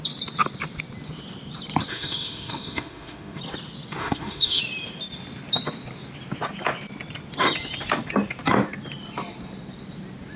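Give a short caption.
Birds chirping.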